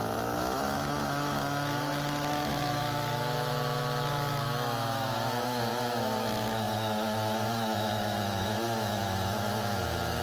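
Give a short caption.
Two big two-stroke chainsaws, a Stihl 090G and a McCulloch 797G, running together at full throttle while cutting through a large log.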